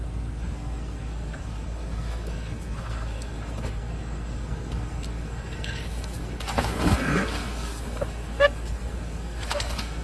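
A large dog falls into a swimming pool with a splash about six and a half seconds in, over a steady low background hum. A short, sharp sound follows about a second later.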